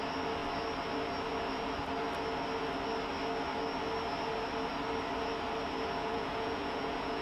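Rack server cooling fans running: a steady whir with a constant hum and a faint high whine in it.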